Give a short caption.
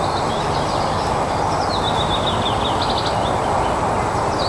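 Nightingale singing: two high phrases of fast repeated notes.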